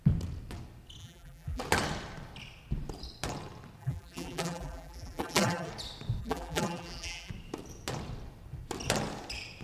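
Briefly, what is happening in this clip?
Squash rally on a glass court.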